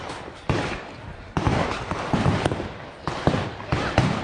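Gunfire from an outdoor shooting range: about eight sharp shots at irregular spacing, roughly two a second, each followed by a short echo.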